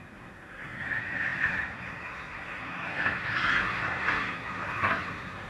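A motor vehicle passing on the road. Its sound swells about half a second in, peaks around the middle and eases off, with a high whine heard about half a second in.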